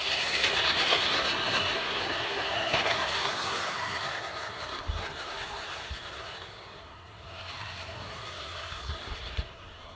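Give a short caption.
Electric motors and geared drivetrains of radio-controlled scale rock crawlers whirring as they climb over rock.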